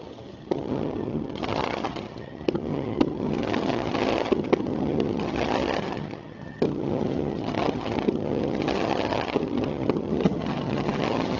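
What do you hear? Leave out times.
Fireworks display.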